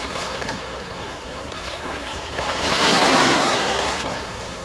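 Ocean surf washing up a sandy beach: a steady rush of water that swells to its loudest a little past the middle as a wave comes in, then eases off.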